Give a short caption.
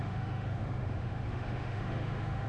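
Ski-Doo Expedition SE snowmobile engine running steadily under way on a trail, a continuous even drone.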